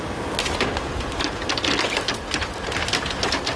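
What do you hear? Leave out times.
Wheeled hydraulic excavator tearing down a wooden house: timber cracking and splintering in many sharp snaps and debris clattering down, over the steady low rumble of the excavator's engine.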